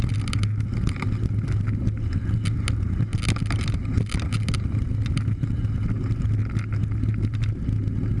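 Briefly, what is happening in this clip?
Mountain bike riding fast down a loose gravel forest trail: a steady low rumble of tyres on the ground and wind, with frequent sharp clicks and rattles from stones and the bike's parts.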